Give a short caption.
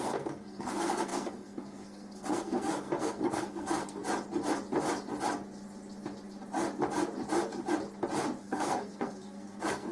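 Carrot grated by hand on the metal grating plate of a plastic box grater.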